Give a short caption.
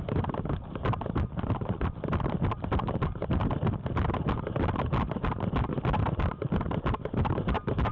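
Wind buffeting a head-strapped camera's microphone, with constant jolting knocks and rattles, as the wearer moves fast over grass behind running dogs.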